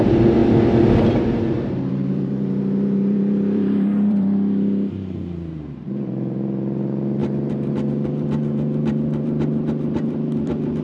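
Small 660cc three-cylinder engines of kei mini trucks on the road: at first the engine running at highway speed, heard inside the cab, then a steady engine note from outside as the trucks drive past. The note falls and dips about four and a half to five and a half seconds in. A run of light ticks comes near the end.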